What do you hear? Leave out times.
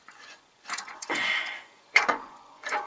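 An Eaton Fuller Solo clutch pressure plate being worked over the flywheel's guide pins by hand, metal on metal.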